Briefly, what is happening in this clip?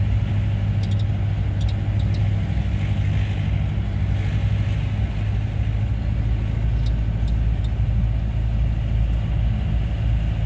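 Jeep engine running steadily under way, with a constant low hum heard from inside the cabin. A few brief rattles sound as it travels over the rough forest track.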